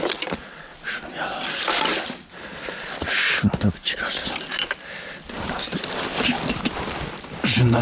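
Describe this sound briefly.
Irregular rustling and crunching in dry fallen leaves, with scrapes and clicks as a bag of metal-detecting gear is handled and opened.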